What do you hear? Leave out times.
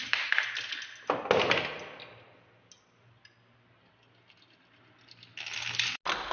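Glass marbles rolling and clattering down wooden marble-run tracks, a wavy slope and a spiral, in a series of bursts that each start sharply and die away.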